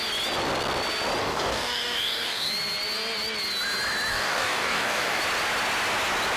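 X550AIOP quadcopter's electric motors and propellers whining, several high tones wavering and crossing as the throttle shifts. A rushing air noise grows louder about four seconds in as the quad speeds up.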